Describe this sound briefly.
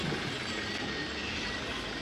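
Diesel engines of loaded light dump trucks labouring steadily as they climb a rough, rocky dirt slope, with a few sharp knocks.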